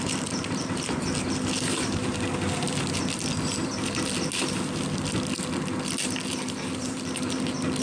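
Plastic courier mailer bag rustling and crinkling as hands pull at it and open it, with sharp crackles every second or two. A steady low hum underneath.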